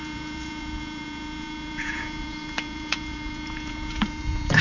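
A steady low hum with a few faint ticks, and a short rush of noise just before the end.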